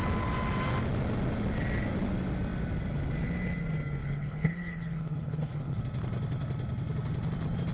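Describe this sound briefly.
Ariel Atom race car's engine heard on board under racing load, loud throughout.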